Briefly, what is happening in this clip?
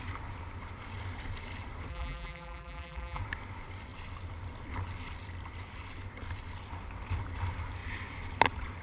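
Kayak paddle strokes splashing and water sloshing along the kayak's plastic hull, an even wash of water sound under a low rumble. A few sharp knocks stand out.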